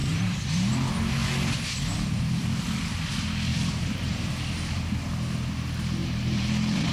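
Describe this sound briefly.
Formula offroad buggy's engine revving hard.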